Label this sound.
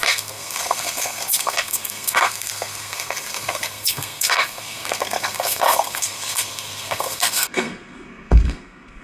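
tape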